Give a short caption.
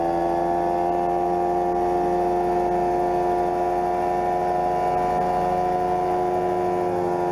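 Homemade coaxial helicopter's engine running unevenly just after starting.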